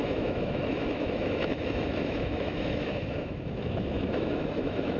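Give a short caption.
Steady, loud wind rushing over an action camera's microphone during a snowboard run downhill, mixed with the hiss and scrape of the snowboard sliding over packed snow.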